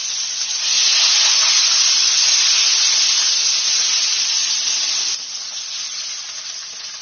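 Flour-coated chicken breast pieces frying in hot oil in a pan, a steady sizzle. It grows louder about half a second in and drops to a quieter sizzle a little past halfway.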